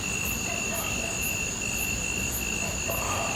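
Night insects, cricket-like, trilling steadily: a continuous high-pitched drone with a faster, evenly pulsing chirp above it.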